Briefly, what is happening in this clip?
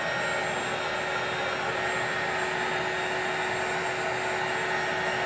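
Small handheld craft heat gun blowing steadily: a constant fan whir with a steady hum.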